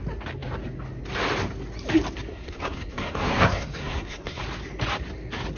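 Footsteps walking on packed snow and rock, uneven steps, with a few louder ones about a second and a half and three and a half seconds in.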